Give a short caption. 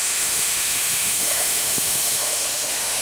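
CNC plasma cutter: a steady machine whine over a hiss of air.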